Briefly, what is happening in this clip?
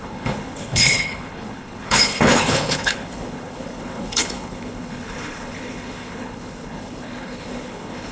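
Tableware handling.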